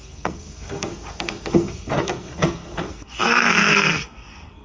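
Eight-month-old baby babbling in a string of short sounds, then letting out a loud, held yell with a wavering pitch lasting about a second, a little past the middle.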